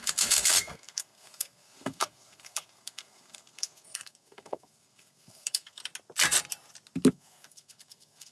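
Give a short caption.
Workshop handling noises on a Husqvarna Rider riding mower.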